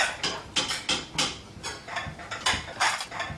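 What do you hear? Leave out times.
Pots, pans and utensils clattering at a kitchen stove.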